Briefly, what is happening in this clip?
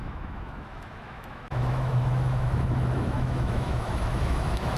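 Wind and road noise from riding a bicycle along a roadside, with a steady low hum through a louder stretch.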